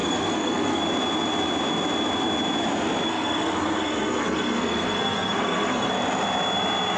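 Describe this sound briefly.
Regenerative (side-channel) blower serving as the vacuum pump for a CNC router's hold-down table, running at full speed: a loud, steady rush of air with a high, steady whine.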